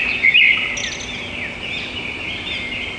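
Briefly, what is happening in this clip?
A small bird chirping and trilling in quick rapid runs.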